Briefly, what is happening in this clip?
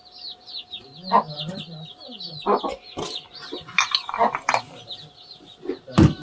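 Chickens clucking over constant high-pitched chirping, with scattered clinks of a metal ladle against aluminium pots.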